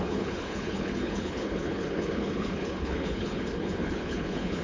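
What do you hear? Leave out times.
Freight train of empty potash covered hoppers rolling past, steel wheels on rail making a steady rumble.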